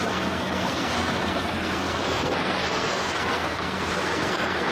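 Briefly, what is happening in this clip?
Steady hum of a fishing boat's engine under the wash of sea water.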